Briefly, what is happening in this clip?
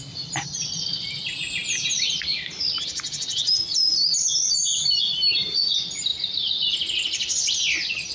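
Several songbirds singing together in woodland: a dense chorus of high chirps and trills that swells and fades in waves.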